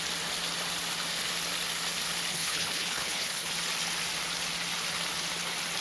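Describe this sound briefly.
Water splashing from a small pond fountain.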